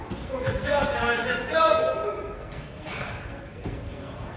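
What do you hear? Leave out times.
Raised voices shouting in a large gym hall.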